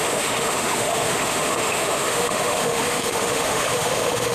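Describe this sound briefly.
Mountain stream running steadily over rocks, an even rush of water with a steady high-pitched whine above it.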